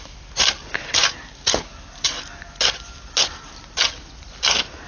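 A hand hoe chopping into soft soil in even strokes, about two a second, drawing soil over manure around seedlings to cover it.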